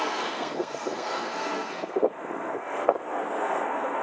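Steady outdoor city ambience: an even hum of distant traffic, with a couple of short sharp clicks a little past two and three seconds in.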